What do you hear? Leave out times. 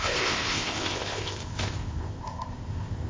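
Shallow, muddy stream water sloshing, splashing and trickling in uneven bursts as hands, feet and a woven bamboo fish trap are worked through it.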